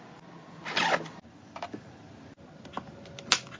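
Hands packing things into a quilted fabric tote bag: a brief rustle about a second in, a few light clicks, and one sharp click, the loudest sound, shortly before the end.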